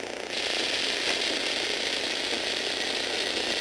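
Lego Technic Power Functions electric motors and plastic gear trains whirring steadily, starting about half a second in, as they fold the box's panels open.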